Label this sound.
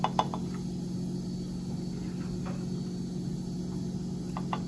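spoon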